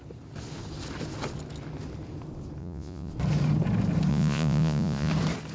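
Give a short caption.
Rustling and movement noise of anglers moving about on the bank and handling gear over a steady low hum.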